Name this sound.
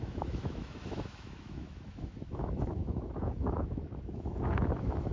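wind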